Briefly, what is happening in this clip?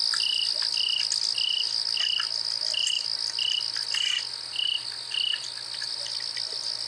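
Night insect chorus: a steady high-pitched drone of crickets.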